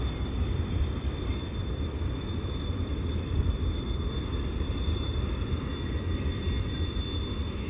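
Freight train rolling past: a deep, steady rumble with a thin, high-pitched squeal running over it, and fainter high squeals joining about halfway through.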